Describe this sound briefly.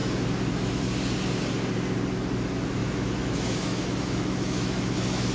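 Steady mechanical hum of running machinery: a constant low drone that does not change.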